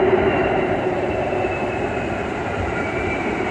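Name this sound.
subway train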